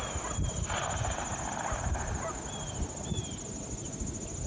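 Open-field ambience: a steady high insect trill, a few short chirps from birds, and irregular low thumps of wind buffeting the microphone, the strongest about half a second in.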